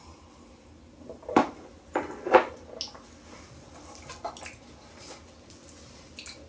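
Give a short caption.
A person drinking from a glass: quiet sips and swallows.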